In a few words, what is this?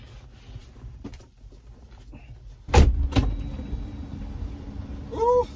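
car engine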